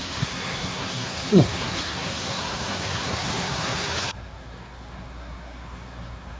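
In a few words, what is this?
ambient noise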